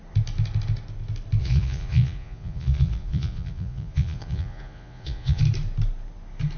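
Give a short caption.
Typing on a computer keyboard: irregular runs of key clicks and dull key thuds, with short pauses between the runs.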